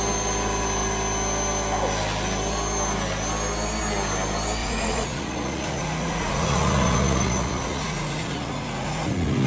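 Kawasaki Prairie 650 ATV's V-twin engine held at high revs in a burnout, the rear tyres spinning on wet pavement, with a high whine that wavers as the throttle varies. About nine seconds in, the revs dip sharply and then climb again, louder, as the quad drives off.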